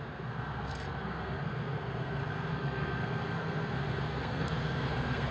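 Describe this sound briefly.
A pair of Class 37 diesel locomotives, their English Electric V12 engines working hard on full power, approaching and passing.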